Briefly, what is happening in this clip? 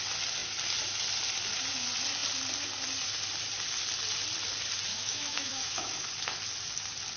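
Chopped onion, capsicum and tomato sizzling in hot oil in a non-stick wok, stirred and scraped with a wooden spatula. The steady frying hiss carries a few sharp clicks of the spatula against the pan.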